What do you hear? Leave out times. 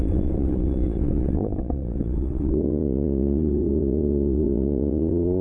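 Kawasaki Z900's inline-four engine through an Arrow full-system exhaust, heard from the rider's seat while riding.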